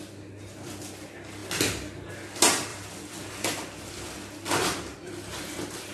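Large plastic courier bag wrapped around a parcel being handled and rustled, in four short bursts, the loudest about two seconds in.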